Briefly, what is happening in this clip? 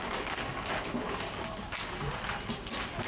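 Wrapping paper rustling and crinkling as gifts are wrapped by hand.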